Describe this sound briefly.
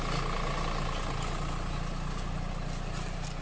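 Tractor engine idling steadily with a low rumble.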